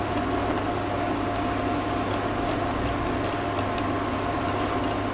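A steady mechanical hum with a few constant tones, with faint, scattered light clicks of a metal wire whisk against a glass bowl as thick cake batter is beaten by hand.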